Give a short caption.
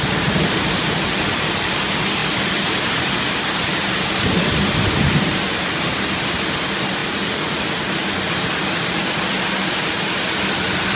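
Heavy rain pouring steadily in a thunderstorm.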